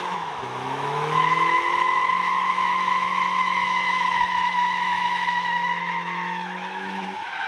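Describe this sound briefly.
Vehicle tires squealing in one long, steady burnout over a revving engine.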